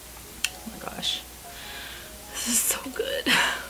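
A woman whispering and breathing, in short breathy bursts, with one short sharp click about half a second in.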